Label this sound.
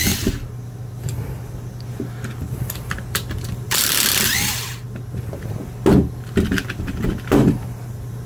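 cordless screwdriver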